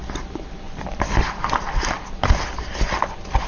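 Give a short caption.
Chopsticks stirring Buldak stir-fried noodles mixed with chopped chillies in a paper cup, making irregular clicks and taps against the cup and soft slippery noodle sounds.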